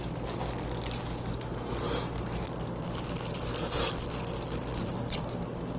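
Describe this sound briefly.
Plastic-gloved hands tearing cabbage kimchi apart into strips: faint wet squishing and tearing with a few soft clicks, over a low steady hum.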